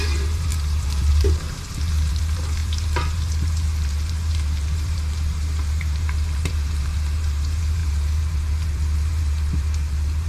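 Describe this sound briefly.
Sliced onions frying in oil in an aluminium pot: a steady sizzle as they turn golden brown, with a few light knocks.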